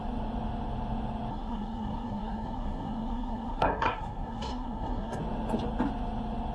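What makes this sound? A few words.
utensil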